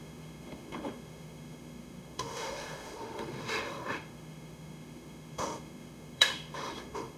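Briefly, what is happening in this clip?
A kitchen utensil scraping and tapping against a pot on a lit portable gas stove, in several short bouts.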